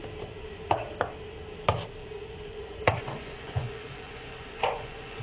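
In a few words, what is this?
spoon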